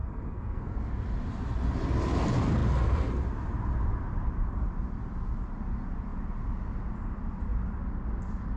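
A vehicle passing: a rushing noise that swells and fades, loudest two to three seconds in, over a steady low outdoor rumble.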